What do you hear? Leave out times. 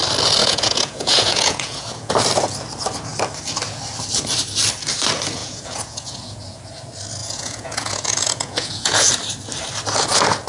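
Scissors snipping through a sheet of offset paper: irregular runs of sharp cuts with short pauses between them.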